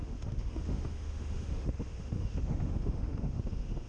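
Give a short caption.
Yamaha Super Tenere's parallel-twin engine running while the bike is ridden over a dirt road, revs rising and falling several times. Heavy wind buffets the microphone, mixed with the rumble and knocking of tyres and suspension on the rough surface.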